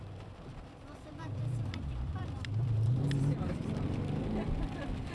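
Dodge Challenger R/T's 5.7-litre V8 heard from inside the cabin under hard acceleration. Starting about a second in, the engine gets louder and rises in pitch, dips once, then climbs again and stays loud.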